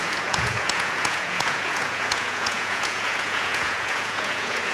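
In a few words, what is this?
audience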